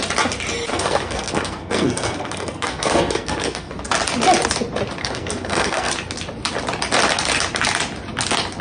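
Crisp bag crinkling and crackling as it is handled and pulled open, a dense run of small rapid crackles.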